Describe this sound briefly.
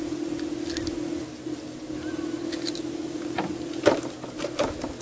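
A steady low motor drone runs throughout.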